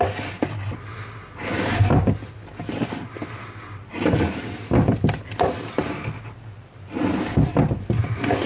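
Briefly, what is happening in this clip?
Plastic disc cases being slid off and back onto a wooden shelf: irregular sharp clicks and knocks of case against case and against the shelf, with short sliding rustles in between.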